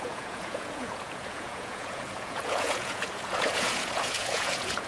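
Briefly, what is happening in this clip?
Water in a stream running steadily.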